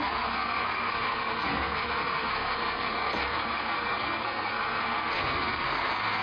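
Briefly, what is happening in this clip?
Recycling truck's engine running at idle.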